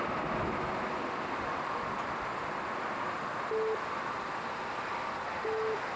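Steady road-traffic noise. Two short mid-pitched beeps sound about two seconds apart, one in the middle and one near the end.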